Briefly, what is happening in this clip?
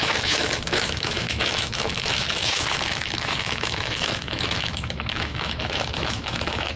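Crinkling and tearing of the foil bag round a small vinyl blind-box figure as it is opened by hand.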